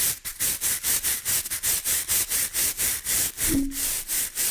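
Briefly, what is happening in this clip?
Two plastic-bristled scrub brushes rubbed bristle against bristle close to a microphone, making scratchy brushing strokes.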